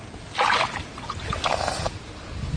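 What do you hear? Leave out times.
Short splashes and swishes in shallow muddy water among grass, in three brief bursts.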